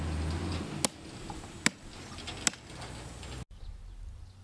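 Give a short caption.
A cleaver chopping through a skinned cloven-hoofed foot on a wooden stump block.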